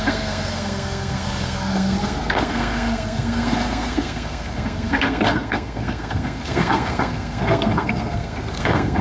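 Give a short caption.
Caterpillar E120 hydraulic excavator running as it swings and digs, with its diesel engine going under load and a hydraulic whine.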